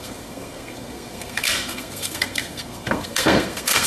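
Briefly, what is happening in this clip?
Hands working the rubber vacuum hose at a truck's brake booster: a few short clicks and scrapes.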